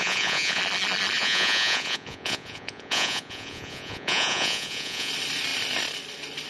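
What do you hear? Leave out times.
Raycus fiber laser marking machine black-marking aluminum: a steady high hiss and crackle with thin whining tones that glide up and down as the beam traces the design.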